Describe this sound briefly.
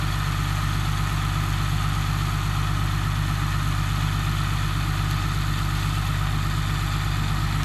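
Heavy diesel engine of a bulldozer or dump truck running steadily at idle, low and even, with no revving.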